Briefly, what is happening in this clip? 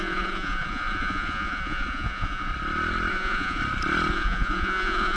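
Honda CRF250X dirt bike's single-cylinder four-stroke engine running under way, its revs rising and falling with the throttle.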